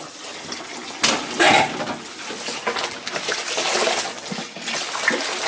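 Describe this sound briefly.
Tap water running into a sink while a towel is scrubbed by hand in detergent suds.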